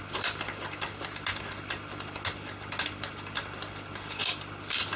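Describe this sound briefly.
Scattered small clicks and taps of plastic and metal parts as a cassette deck's drive mechanism is handled and turned over.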